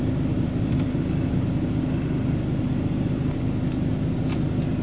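Steady low rumble of a motor vehicle engine running, with a constant hum and a few faint ticks.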